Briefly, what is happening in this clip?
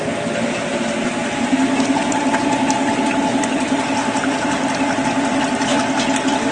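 Top-loading washing machines running: a steady motor hum with water pouring into the tub and splashing off it as the tub spins.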